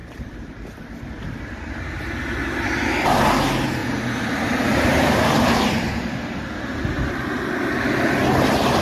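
Road traffic: cars passing one after another, the engine and tyre noise swelling and fading three times, loudest about three and a half, five and a half and eight and a half seconds in.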